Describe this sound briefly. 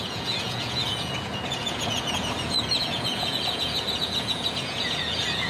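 A large flock of blackbirds settling into a roost tree, hundreds of birds calling at once in a dense, continuous chatter of overlapping chirps and squeaky whistles.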